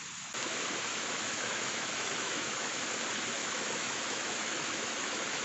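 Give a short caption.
Steady rush of running water from a mountain stream.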